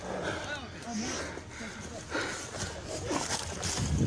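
Low, indistinct men's voices with no clear words, over the rustle of close movement.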